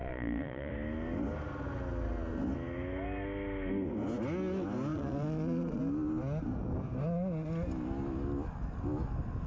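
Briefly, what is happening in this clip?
Two-stroke dirt bike engine of a 2015 Beta 250RR revving hard and shifting through the gears, its pitch climbing and dropping again and again as it accelerates along a dirt trail.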